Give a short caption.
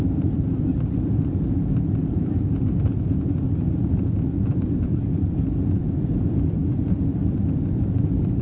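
Steady low engine and airflow noise heard inside the cabin of a Boeing 777-200 climbing out after take-off.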